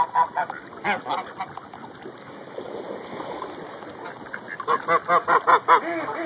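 Greylag geese and mallards calling: quick runs of short honks and quacks, one burst at the start and a louder, faster one about four and a half seconds in.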